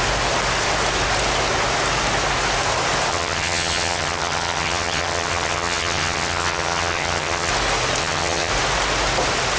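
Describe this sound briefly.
Heavy rain pouring steadily, with a couple of faint ticks.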